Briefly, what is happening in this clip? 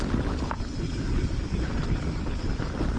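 Mountain bike rolling fast down a dry, rocky dirt trail: tyre noise over dirt and stones, with steady rattling from the bike, and wind buffeting the chest-mounted camera's microphone.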